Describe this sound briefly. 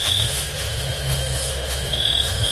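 Insects chirping.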